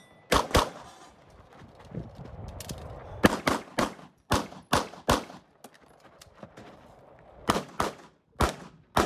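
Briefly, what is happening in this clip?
Handgun fired in quick pairs of shots, about twenty in all, in bursts with short pauses between them as the shooter works through a practical shooting course of fire.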